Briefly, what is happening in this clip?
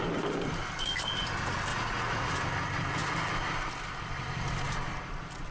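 Pickup truck engine idling steadily, with scattered footsteps and handling noises around it.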